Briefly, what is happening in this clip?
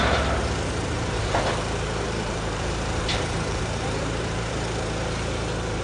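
An engine runs steadily at idle.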